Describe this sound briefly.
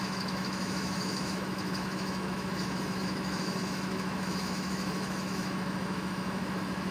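Circular sawmill running steadily, its power unit and big circular head saw spinning with a steady hum that does not change in level.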